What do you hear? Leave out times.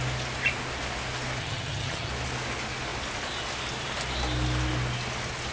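Steady patter of rain, with a few short chirps from a caged red-whiskered bulbul.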